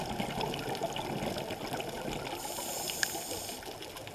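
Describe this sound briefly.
Underwater bubbling and crackling, as heard through a dive camera's housing.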